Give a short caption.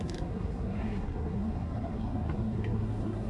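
Steady low drone of a car's engine running at idle, heard from inside the cabin, with faint chewing and small clicks of utensils or food now and then.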